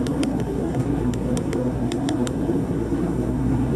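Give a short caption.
Steady low electrical hum with hiss, broken by three runs of light, quick clicks.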